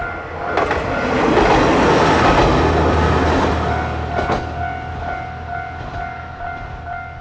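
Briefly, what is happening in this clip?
Japanese railway crossing alarm bell dinging in a quick steady repeat while a diesel railcar passes over the crossing with a low engine rumble.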